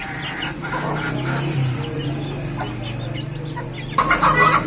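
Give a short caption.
Chickens clucking and peeping in short high calls.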